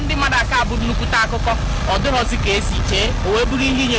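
A man talking over a loud, steady low rumble.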